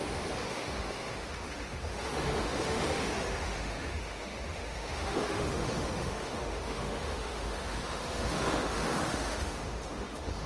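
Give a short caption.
Small sea waves washing onto a pebble shore.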